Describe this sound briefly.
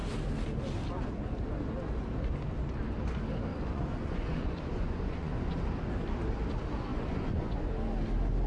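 Busy city-square street ambience.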